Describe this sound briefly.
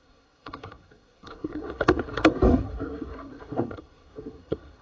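Canoe being paddled through still water.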